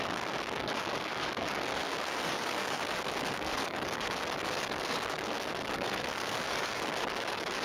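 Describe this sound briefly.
Steady rush of airflow over a camera mounted outside a glider's fuselage as the glider is winch-launched into a steep climb.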